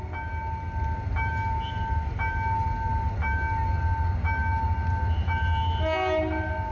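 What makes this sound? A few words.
train horn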